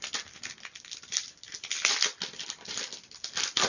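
Trading-card booster pack wrapper crinkling in rapid, irregular rustles as it is worked and torn open, loudest about two seconds in and again near the end.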